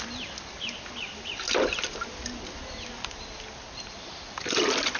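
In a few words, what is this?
birds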